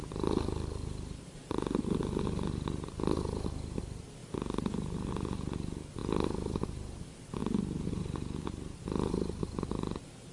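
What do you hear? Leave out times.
A cat purring.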